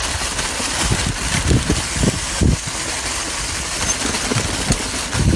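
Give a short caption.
Mountain bike rolling fast downhill over a leaf-covered dirt trail: a steady rush of tyres through leaves and air, broken by irregular low thumps.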